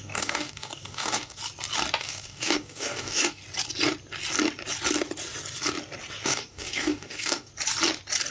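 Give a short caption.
Thin balloon ice being bitten and chewed close up.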